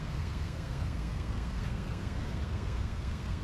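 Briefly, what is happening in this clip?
Steady, loud roar of the fast-flowing river and the powerful Sumampan waterfall: rushing white water with no breaks.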